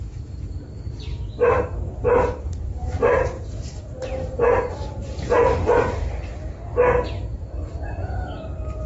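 A dog barking about seven times in short, uneven barks over roughly five seconds, then falling quiet.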